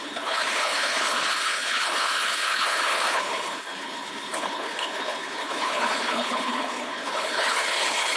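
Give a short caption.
Metal lathe cutting an M47 × 3 mm thread into a C45 steel workpiece in repeated passes.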